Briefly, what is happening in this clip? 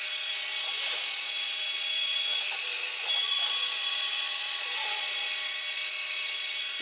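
CNC router milling 6061 aluminum with a small end mill.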